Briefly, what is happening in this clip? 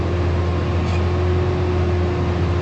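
Diesel engine of a dump truck loaded with rock, pulling steadily uphill: a constant low drone with a pitched note that climbs slowly as it goes.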